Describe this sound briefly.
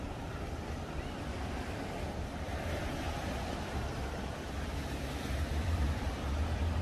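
Traffic on a rain-soaked city street.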